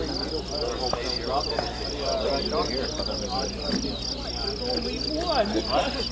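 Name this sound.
insects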